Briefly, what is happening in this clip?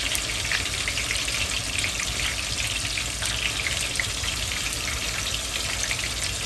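Steady sizzling and crackling from a pot of Spanish rice cooking on the stove, with steam escaping, over a low hum.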